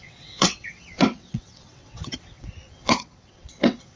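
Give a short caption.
Heavy curved chopping knife hacking a whole country chicken through bone into a wooden log chopping block.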